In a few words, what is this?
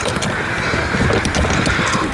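handling noise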